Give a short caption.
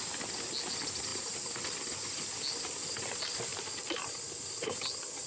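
Steady high-pitched chirring of field crickets.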